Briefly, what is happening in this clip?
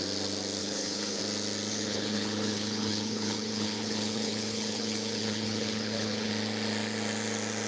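Valtra Valmet 665 tractor's diesel engine working hard at steady revs, pulling a loaded trailer up a gravel hill.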